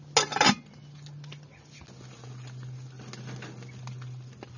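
A metal pot lid clanking against a cooking pot on a wood fire, one loud clatter about half a second in. A faint steady low hum follows.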